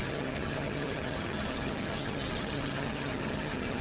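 Steady low hum under a constant hiss, unchanging throughout.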